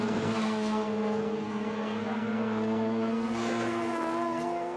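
1990s Super Touring race cars' high-revving two-litre four-cylinder engines at full throttle as several cars race past and away. The engine note breaks briefly about five seconds in, like a gear change.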